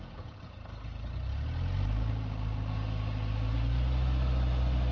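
Diesel engine of an MCM 37X tractor-loader-backhoe (TLB) running. It drops back briefly, then revs up about one and a half seconds in and holds higher and louder as the backhoe's hydraulics work.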